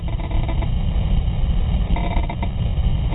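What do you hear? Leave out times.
Loud wind rushing over the microphone mixed with the running engine of a flex-wing ultralight trike as it lands and rolls out on the runway.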